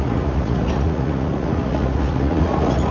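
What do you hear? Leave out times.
Heavy diesel machinery running steadily: a crawler bulldozer's engine close by.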